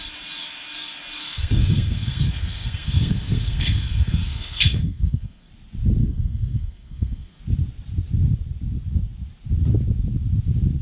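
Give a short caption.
Power drill spinning a cylinder hone in a bore of a Honda J32A3 V6 block, its stones scraping the WD-40-wetted cylinder wall as it is stroked up and down.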